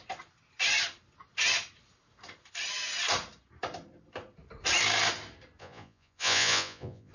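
Small cordless power tool run in five short bursts of under a second each, its motor whining briefly with each trigger pull.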